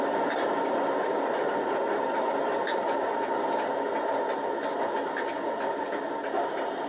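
Bachmann Class 37 model locomotive's Digitrains sound file on an ESU LokSound 5 decoder, playing the diesel engine idling through a small EM1 speaker, with a few faint clicks. It grows gradually quieter.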